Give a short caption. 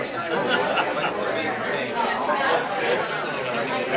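Chatter of many people talking at once in small groups in a large room, the voices overlapping into a steady murmur with no single speaker standing out.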